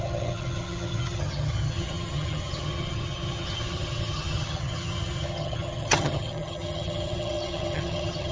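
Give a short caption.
Electric motors and plastic gearboxes of Huina RC excavators whining steadily as they work. The pitch of the whine shifts as different arm and bucket functions run.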